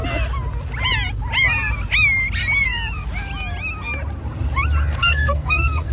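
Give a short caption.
A litter of young puppies whimpering and crying, many short rising-and-falling cries overlapping, over a steady low rumble.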